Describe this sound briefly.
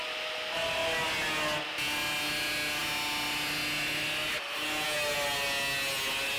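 Angle grinder with a cut-off wheel cutting through the thin steel wall of an ammo can, a loud steady grinding whine.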